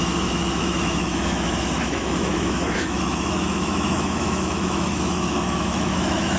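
New Holland crawler dozer's diesel engine idling steadily close by. It drops out for an instant near the end.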